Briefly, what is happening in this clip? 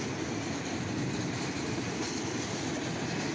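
Long freight train of oil tank wagons rolling past, hauled by a GEA-class diesel-electric locomotive.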